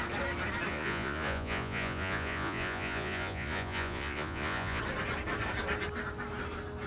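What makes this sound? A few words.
duck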